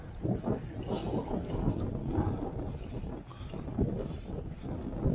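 Wind rushing over a camera microphone on a moving bicycle, with irregular low buffets.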